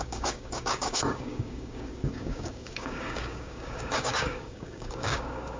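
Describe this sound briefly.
Laser-cut plywood model parts being handled and fitted together.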